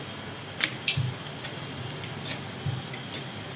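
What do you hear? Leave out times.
Rolling pin rolling out samosa dough on a board.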